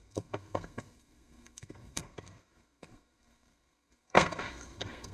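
Mostly near silence, with faint scattered clicks from gloved hands handling parts inside an opened laptop. One short scratchy rustle comes about four and a half seconds in.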